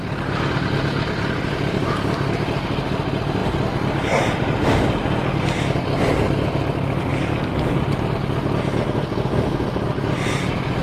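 Motorcycle engine running steadily while under way, with a constant rush of wind noise on the microphone.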